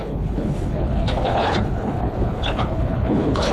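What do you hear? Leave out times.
Aluminium loading ramps being slid across a truck's load bed and stowed: repeated scraping slides with sharp metallic clanks and knocks in between.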